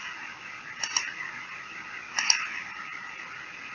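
Computer mouse button clicked three times, about a second apart, each a quick double click of press and release, faint against near silence.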